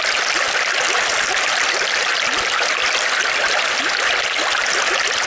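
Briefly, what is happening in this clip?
Aquarium bubbling: a dense, steady stream of small air bubbles fizzing and popping at an even level throughout.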